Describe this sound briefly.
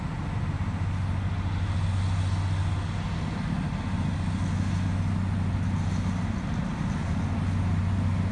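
Diesel engines of an asphalt cold milling machine and the dump truck it is loading, running steadily as the machine grinds up the old road surface, with a low, even drone.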